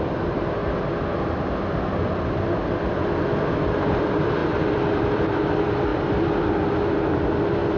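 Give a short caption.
Heavy logging machines working: the diesel engines of a John Deere rubber-tyred skidder and a Tigercat log loader, with a steady whine.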